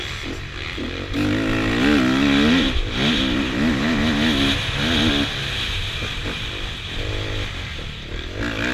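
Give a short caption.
KTM 250 EXC two-stroke enduro motorcycle, heard from the rider's helmet, revving up and down again and again as it is ridden over rough dirt, with wind and track noise underneath.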